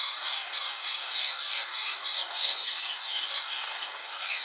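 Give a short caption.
Wild birds calling.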